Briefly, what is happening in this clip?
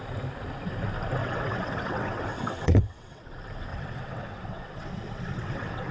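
Scuba diver's breathing heard underwater: a steady bubbling wash.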